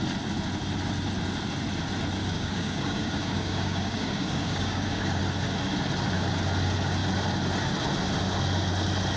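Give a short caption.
Kubota DC70 rice combine harvester working in the paddy.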